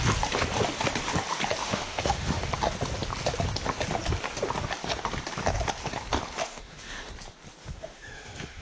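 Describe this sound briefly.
Hooves of a group of walking horses splashing through a shallow ford and clopping onto a wet lane, with many irregular knocks.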